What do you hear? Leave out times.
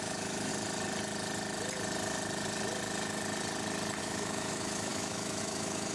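An engine running steadily at one constant speed, with a fast, even beat.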